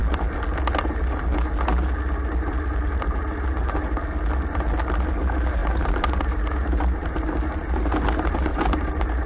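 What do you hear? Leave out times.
A vehicle driving over a rough, rutted dirt track. A steady engine drone sits over a constant heavy low rumble, with frequent knocks and rattles from the bumpy ground.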